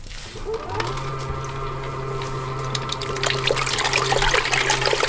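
Moyu portable folding washing machine agitating a small load in soapy water: water churning and splashing over a steady electric motor hum. The motor hum is absent at first, starts up with a brief rise about half a second in, and cuts out near the end.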